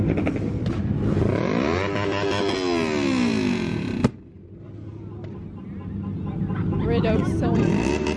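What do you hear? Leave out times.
Several car and motorcycle engines at a car meet revving and running, their pitch repeatedly rising and falling, over a background of crowd voices.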